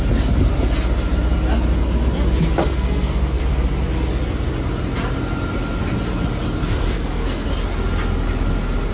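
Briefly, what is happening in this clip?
Inside a MAZ-203 city bus under way: a steady low engine drone with road noise and a few sharp knocks and rattles from the cabin.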